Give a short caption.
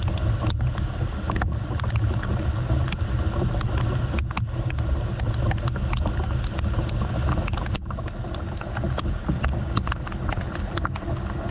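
Rain falling on corrugated metal roofing and leaves, a steady patter with a low rumble under it and many sharp drop strikes close to the microphone.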